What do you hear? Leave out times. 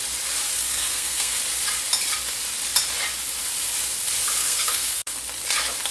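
Fried rice sizzling in a stainless steel wok while a stainless steel spatula stirs and scrapes it, with frequent short clinks of metal on metal.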